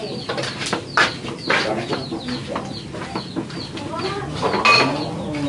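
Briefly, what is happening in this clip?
Domestic chickens clucking.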